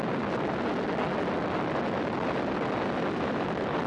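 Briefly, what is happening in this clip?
Steady drone of a Mooney M20C's four-cylinder piston engine and propeller in level flight, mixed with a rush of wind on the microphone. The level stays constant throughout.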